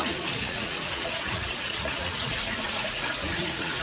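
Water running steadily in a small garden stream and cascade.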